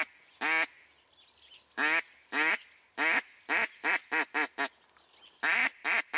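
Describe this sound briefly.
A hen mallard quacking loudly in repeated series.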